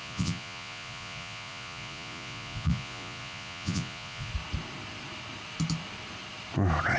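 A few short clicks from working a computer, several coming in quick pairs, spread through a quiet room. A voice starts near the end.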